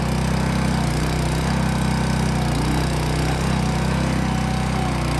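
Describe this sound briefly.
Small engine of a portable mini backhoe running steadily under hydraulic load while its control levers work the boom and bucket to dig a trench.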